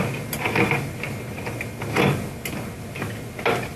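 Metal hard-drive caddy handled in the opened chassis of a Dell Inspiron One 2205 all-in-one PC: a series of light clicks and knocks of sheet metal and plastic. The two loudest knocks come about two seconds in and near the end.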